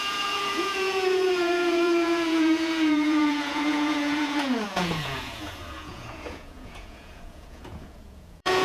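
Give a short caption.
After a couple of clicks, a small handheld electric motor tool with a hose nozzle, held into a dishwasher's drain sump, spins up to a steady whine.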